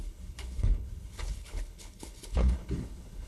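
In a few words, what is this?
thumps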